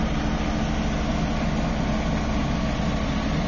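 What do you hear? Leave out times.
Caterpillar CS54B single-drum road roller's diesel engine running steadily as the roller drives over a dirt road bed.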